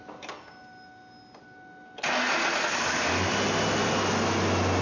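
A 2004 Ford Ranger's 4.0-litre V6 is started after a new ignition coil pack has been fitted. A couple of faint clicks come first. About two seconds in, the engine catches with a sudden loud start, then runs steadily.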